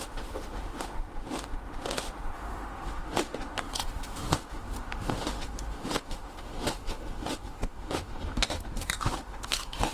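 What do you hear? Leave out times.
Close-miked crunching and chewing of frozen matcha ice: dense, sharp cracks as the teeth break it up.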